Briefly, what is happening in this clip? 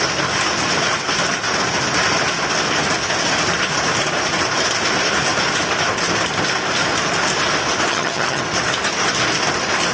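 Hail falling steadily and heavily: a dense, unbroken patter of small hailstones striking the ground and surroundings.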